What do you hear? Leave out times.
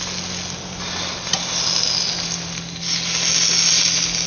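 A few sharp clicks and knocks.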